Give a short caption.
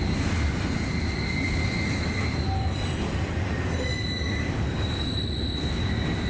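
Norfolk Southern double-stack intermodal train's well cars rolling past close by: a loud, steady rumble of steel wheels on rail.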